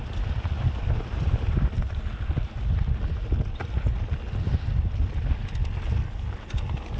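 A mountain bike being ridden along a dirt trail, with wind buffeting the camera microphone as the loudest sound, under the rolling noise of the tyres and scattered clicks and rattles from the bike.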